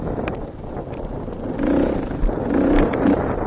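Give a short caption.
Off-road dirt bike engine at close range.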